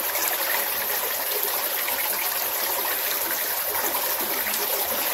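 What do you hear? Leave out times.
Small rocky creek flowing and trickling steadily.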